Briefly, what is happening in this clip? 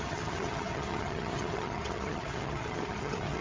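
Cabbage, mushrooms and carrot simmering and sizzling in a stainless steel pan over a steady background hum. Tongs tick against the pan now and then.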